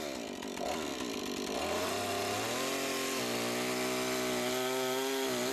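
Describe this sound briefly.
Two-stroke chainsaw running at full throttle, bucking a birch log into firewood lengths. The engine note holds steady through long cuts and dips and climbs again several times, as the throttle eases between cuts.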